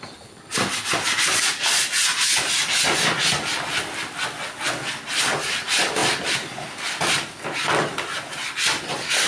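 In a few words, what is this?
squeegee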